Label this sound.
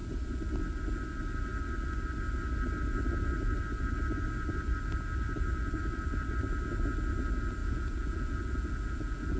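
rumble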